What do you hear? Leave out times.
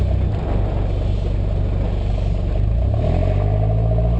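Toyota Prado's 3.0 L 1KZ-TE four-cylinder turbo-diesel running steadily through a 3-inch aftermarket exhaust with a vortex muffler.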